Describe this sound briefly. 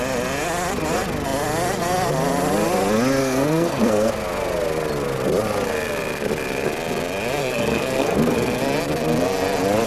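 Two small two-stroke motocross bikes, one a Kawasaki KX 60, revving up and down again and again as they ride the track.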